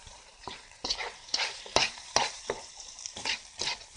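Chicken, onions and peppers being stirred in a hot pan: a utensil scrapes and knocks against the pan in quick, irregular strokes over a faint sizzle.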